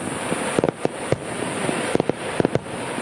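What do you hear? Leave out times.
Aerial firework shells bursting: about nine sharp bangs, several in quick pairs, over a steady background hiss.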